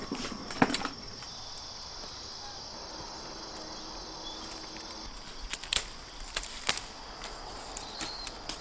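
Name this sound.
wood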